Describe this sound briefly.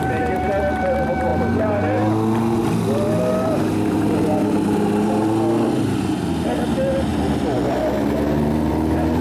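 Several bilcross race cars' engines running and revving on a gravel track, pitch rising and falling, over a steady low engine drone.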